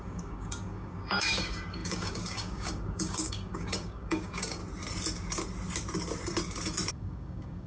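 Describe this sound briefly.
Metal spoon stirring sauce in a stainless-steel bowl, scraping and clinking against the sides in a long spell.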